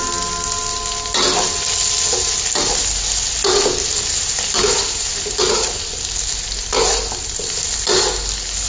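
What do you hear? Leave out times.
Sliced sausages, chili and garlic sizzling in oil in an aluminium wok.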